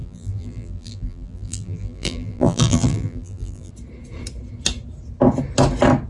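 Folding pocketknives (Benchmade Bug Out and Griptilian) being picked up and handled: scattered sharp metallic clicks and clacks, a cluster about two and a half seconds in and the loudest three in quick succession about five and a half seconds in.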